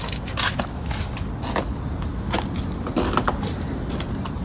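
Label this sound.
footsteps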